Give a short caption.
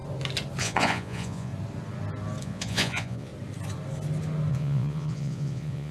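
Plastic blister packs and cardboard handled as dental products are lifted out of a box.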